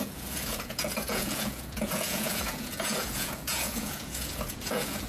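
An old spatula scraping around the charcoal grate of a Kamado Joe kamado grill, working fine ash down through the grate into the ash box, in repeated irregular strokes.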